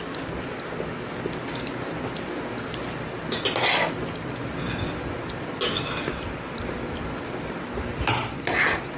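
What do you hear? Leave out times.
A metal spoon scraping and knocking against a dish and a plastic container as sauced elbow macaroni is scooped and spread, in scattered short clinks and scrapes.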